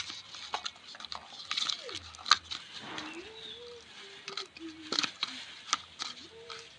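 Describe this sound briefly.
Metal spoon stirring glitter slime in a plastic bowl, giving irregular clicks and scrapes of the spoon against the bowl.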